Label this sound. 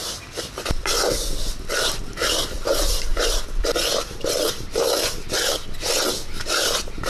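spatula scraping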